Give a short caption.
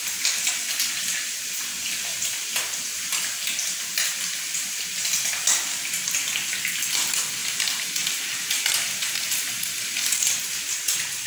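Beef broccoli stir-fry sizzling in hot oil in a pan: a steady crackling hiss with small pops throughout.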